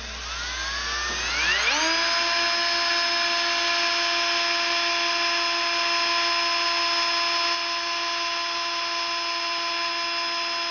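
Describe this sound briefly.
Cordless drill spinning a mixing paddle in a bucket of epoxy resin.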